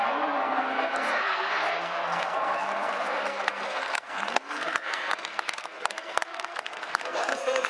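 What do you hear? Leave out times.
Drift cars on track: engines revving up and down in repeated sweeps, with tyre squeal and skidding under the engine noise.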